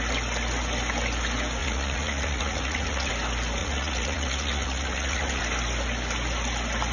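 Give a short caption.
Water trickling steadily in a fish tank over a low, even pump hum.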